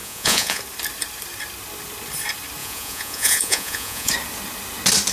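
A few faint, scattered clicks and light taps, spread unevenly over several seconds.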